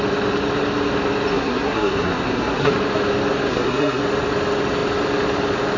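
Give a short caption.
Scania R124 truck's diesel engine running steadily with its loader crane's hydraulics working, a steady two-note whine over the engine note as the crane boom slews.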